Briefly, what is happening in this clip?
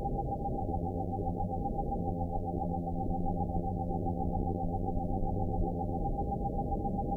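A steady, high-pitched tone pulsing quickly and evenly over a muffled low rumbling hiss, with faint low wavering tones drifting in and out underneath. The uploader takes it for a cosmic vibration carrying the words 'release karma'.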